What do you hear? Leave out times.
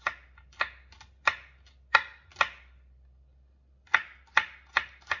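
Kitchen knife chopping garlic cloves on a wooden cutting board: sharp, irregular taps of the blade striking the board.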